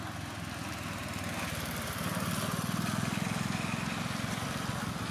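A small engine running, growing louder about two seconds in and easing off near the end.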